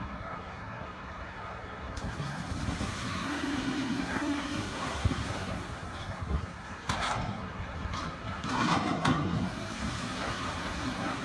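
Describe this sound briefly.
Autocar Xpeditor front-loader garbage truck running, its engine revving with a steady tone at times as the hydraulic forks lift a dumpster up over the cab.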